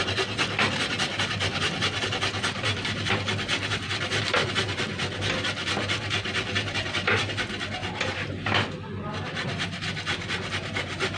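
Raw turmeric root being grated on a flat handheld metal grater: a continuous rapid rasping scrape, with a few sharper clicks along the way, the loudest about seven seconds in.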